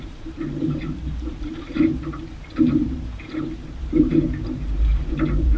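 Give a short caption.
Small waves lapping and slapping irregularly against the side of a jon boat, over a steady low rumble.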